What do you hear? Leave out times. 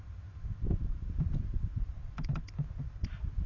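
Low, irregular thumping rumble.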